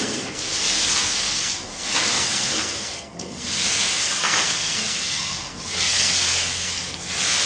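Paint roller loaded with emulsion paint rolling up and down a wall: a rhythmic hissing swish, about six strokes with short breaks between them.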